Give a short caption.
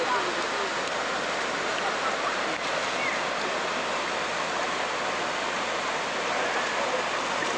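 Shallow stream water rushing steadily over a rocky bed.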